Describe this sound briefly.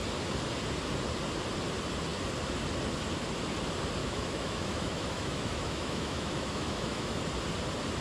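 Steady rushing of water spilling over a low weir on a stream.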